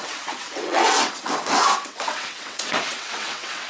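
Zipper on a Zeeksack fabric backpack being drawn in a few short rasping strokes about a second apart, with the bag's nylon fabric rustling as it is handled and lifted.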